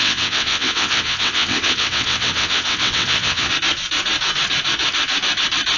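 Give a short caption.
Spirit box (ghost box) sweeping through radio stations: a steady hiss of static chopped into rapid, even pulses.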